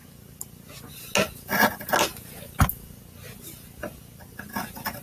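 Scattered short clicks and taps from a hand on a laptop keyboard and desk while capturing stop-motion frames. The clearest come about one and a half, two and a quarter, and two and a half seconds in.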